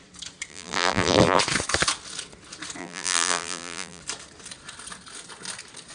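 A pack of trading cards being torn open by hand, its wrapper tearing and crinkling in bursts: the loudest cluster about a second in, another sharp tear about three seconds in, then lighter crinkles.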